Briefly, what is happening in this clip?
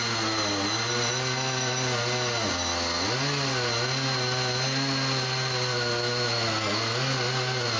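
A gas chainsaw and a Milwaukee M18 FUEL cordless chainsaw cutting through a log at the same time. The engine note repeatedly sags and recovers as the saws bite in, over a steady high whine.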